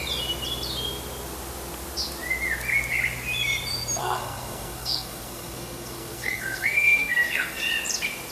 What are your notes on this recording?
Birds singing on a forest road between the villages of Horní Libchava and Slunečná.